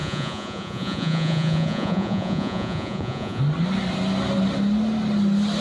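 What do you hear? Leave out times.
V8-swapped Nissan Patrol Y60 engine revving hard under load as the 4x4 spins its wheels through deep mud.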